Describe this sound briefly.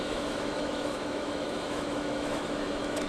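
Chinese diesel air heater running, its blower fan giving a steady whirring hum with one constant tone. A few light clicks sound over it.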